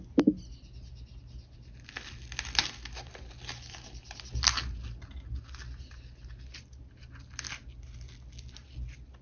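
Crisp crust of a freshly baked pão de queijo (Brazilian cheese bread) crackling and tearing as it is pulled apart by hand, with a few sharper crackles among the rustle. Two soft knocks come at the very start.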